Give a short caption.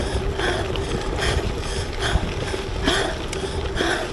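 A gravel bike ridden at speed, with a steady rolling hum and low rumble throughout and regular mechanical clicking from the bike.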